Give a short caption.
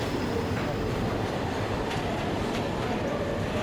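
Freight train of covered hopper wagons rolling past at close range.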